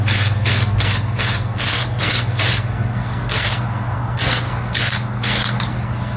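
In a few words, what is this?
spray can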